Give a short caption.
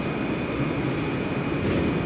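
HDPE blown-film extrusion line running.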